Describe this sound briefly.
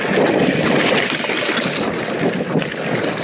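Mountain bike descending a dirt trail: tyres rolling and crunching over dirt and loose rock, with the bike rattling and knocking over bumps, under wind noise on the microphone.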